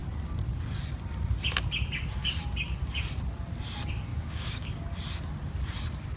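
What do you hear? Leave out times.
Green papaya being shredded with a hand shredder.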